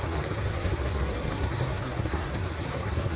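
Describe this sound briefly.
Pork trotters braising in a thick sauce in a pot, simmering with a steady bubbling hiss and a low rumble underneath.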